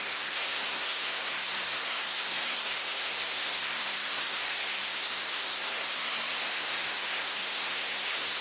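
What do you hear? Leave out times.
Waterfall cascading down a rock face into a pool: a steady, loud rushing hiss, strongest in the high range, without letting up.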